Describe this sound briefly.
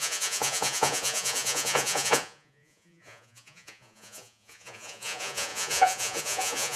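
Sandpaper rubbed by hand over a white model ship part in rapid back-and-forth scraping strokes.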